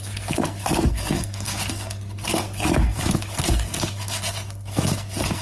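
Raw shrimp, potato halves, sausage slices and corn pieces being turned over by hand in a wooden bowl: irregular soft knocks and thuds of the pieces against each other and the bowl.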